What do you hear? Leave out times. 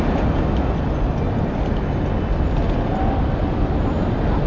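Steady city street ambience: a continuous low rumble of traffic.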